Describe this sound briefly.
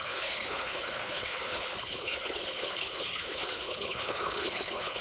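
Milk squirting from a sheep's teats into a steel pail during hand milking: a steady frothy hiss of streams hitting milk foam.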